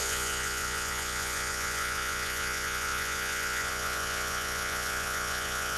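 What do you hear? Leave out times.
Kobalt Quiet Tech 26-gallon oil-free twin-cylinder air compressor running loud: a steady motor hum under a strong hiss of air leaking inside the cylinder, the sign of a piston cup worn thin and torn so air escapes past the piston.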